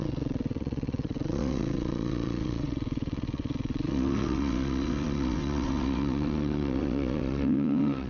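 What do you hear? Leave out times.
Enduro dirt bike engine running under way, the throttle opening and closing in repeated rising and falling revs.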